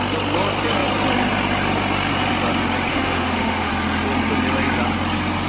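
Farmtrac 60 EPI tractor's diesel engine running at a steady pitch while pulling a disc harrow through dry, sandy soil.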